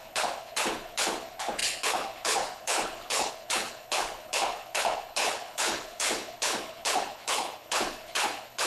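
Jump rope skipping on a hardwood floor: the rope and shoes strike the floor with sharp taps in a steady rhythm, about two and a half a second.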